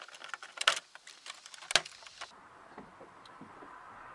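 Chevy Express interior door panel's retaining clips popping free of the door: a run of quick clicks and rattles, with two sharp snaps about one and two seconds in, then quieter.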